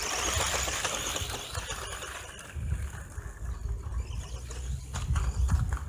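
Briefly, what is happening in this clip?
Electric RC buggy (Tamiya Grasshopper II type) driving on a dirt track: the motor whines in repeated surges as it accelerates and lets off, with the tyres scrabbling and throwing dirt.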